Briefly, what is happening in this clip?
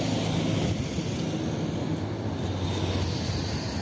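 Wind rumbling on a phone microphone while riding a bicycle along a road, with the steady hum of a van's engine as it comes up from behind and overtakes.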